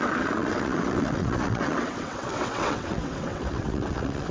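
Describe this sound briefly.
Wind buffeting the microphone on a downhill run.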